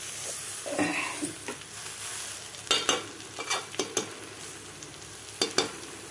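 Ivy gourd and peanut fry sizzling steadily in a pan as a slotted metal spatula stirs it. The spatula scrapes and clicks against the pan in a few short bursts in the middle.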